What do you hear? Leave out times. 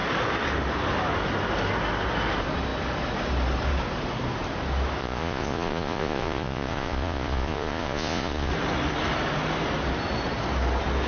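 Busy city street ambience: steady road traffic noise with the voices of passers-by.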